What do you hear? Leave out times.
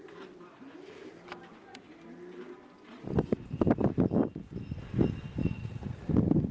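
Pigeons or doves cooing.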